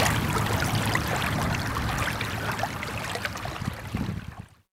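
River water lapping and splashing at the bank, with a steady low hum underneath; it fades out and stops shortly before the end.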